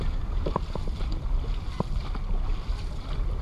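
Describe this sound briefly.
Dragon boat crew paddling: many paddles splashing and pulling through the water, over a steady rumble of wind on the microphone, with scattered short knocks.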